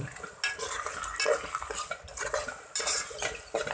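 A cooking utensil scraping and clicking against a rice cooker's non-stick inner pot as rice vermicelli is stirred through with chilli paste, in irregular strokes, over a light sizzle from the hot pot.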